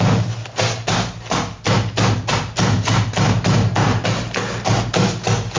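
Rapid, steady hammer blows, about three to four a second, crushing charcoal wrapped in paper into smaller pieces.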